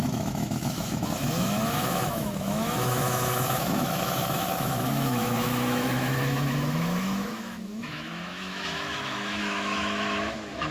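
Two turbocharged VW Gol drag cars revving up and down at the start line, then launching and accelerating away down the strip about six and a half to seven and a half seconds in, their engines rising through the gears and a little quieter as they go.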